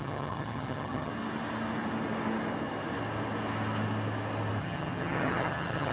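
Bombardier Dash 8 Q400's turboprop engines and six-bladed propellers at take-off power during the take-off roll: a steady low propeller hum over a rushing noise, growing gradually louder.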